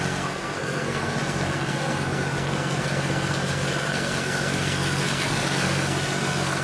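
Sailboat's inboard diesel engine running steadily while motoring, with water rushing along the hull and a thin steady high whine over the engine.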